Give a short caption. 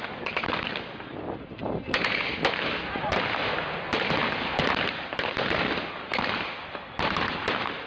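Blank-firing rifles and other small arms of a reenacted firefight.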